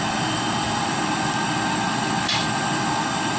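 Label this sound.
motor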